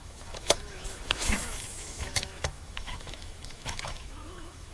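Fishing rod and reel handled during a cast and retrieve: scattered sharp clicks and ticks, with a brief swish about one and a half seconds in.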